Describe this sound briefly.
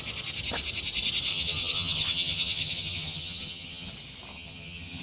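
Insect chorus.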